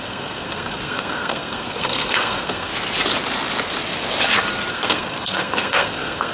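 Scattered light clicks and rustles of handwritten paper index cards being handled, with the sharpest clicks about two and five seconds in, over a faint steady room hiss.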